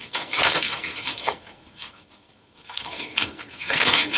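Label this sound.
rustling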